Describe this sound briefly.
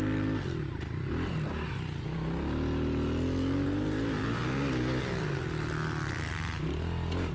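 Small single-cylinder four-stroke pit bike engine, a Honda CRF110, being ridden hard around a dirt track: its pitch repeatedly climbs under throttle and drops back through the gears and corners.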